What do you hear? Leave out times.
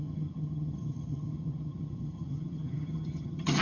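A steady low rumble.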